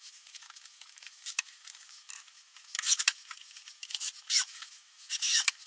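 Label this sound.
woodworking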